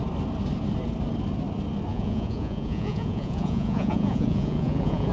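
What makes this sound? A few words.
motorcade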